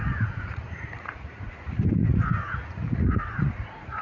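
Crows cawing, several short calls spread through the moment. Two loud, low, muffled rumbles on the microphone, one about halfway and one near the end, are the loudest sounds.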